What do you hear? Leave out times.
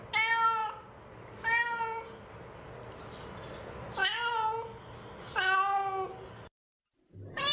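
Domestic cat, an orange-and-white long-haired cat, meowing over and over.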